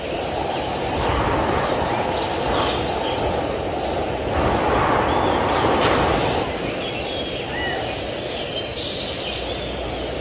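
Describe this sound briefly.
Outdoor rural ambience: a steady background hiss with short bird chirps now and then.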